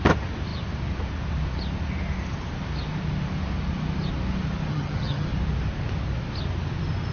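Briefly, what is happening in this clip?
Outdoor ambience.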